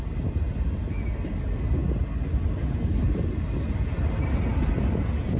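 Freight train boxcars rolling past: a steady low rumble and clatter of steel wheels on rail, growing a little louder toward the end.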